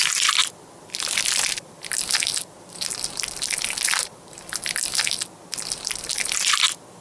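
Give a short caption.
Lipstick bullets rubbed across the skin on the back of a hand, close-miked: six scratchy swipes.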